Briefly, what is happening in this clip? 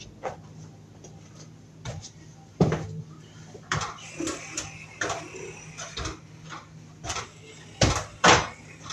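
Irregular knocks, clicks and light rattles as a person climbs a metal stepladder and handles things.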